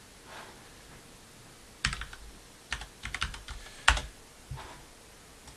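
Computer keyboard keys being typed: a handful of sharp key presses in quick, uneven succession, the loudest a little after three and a half seconds in.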